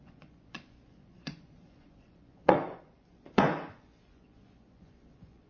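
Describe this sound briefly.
A wooden rolling pin knocking lightly on a floured wooden counter as biscuit dough is rolled out.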